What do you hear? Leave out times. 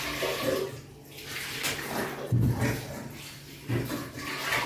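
Dishes being washed by hand at a sink: water splashing and dishes clattering.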